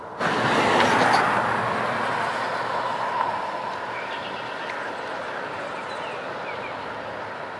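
Rushing noise of a passing road vehicle. It starts abruptly about half a second in, is loudest over the next second and fades slowly through the rest.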